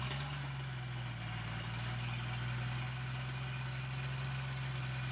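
Nissan Patrol's 4.2-litre turbo engine held at steady raised revs, with a thin, high turbo whistle. The whistle climbs as the revs come up in the first half-second, holds level, and starts to fall as the revs drop right at the end.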